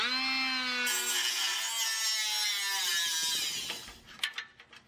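Ryobi cordless cutoff wheel tool spinning up with a quick rising whine, then cutting into the exhaust pipe ahead of the catalytic converter, its pitch sagging slowly under load. It stops about four seconds in, followed by a few sharp clicks and knocks.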